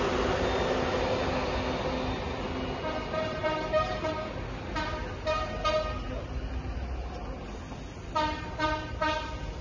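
A large coach bus running, with a loud hiss and rumble at first, then its horn sounding several short toots in groups: one about three seconds in, a pair around five seconds, and three more near the end.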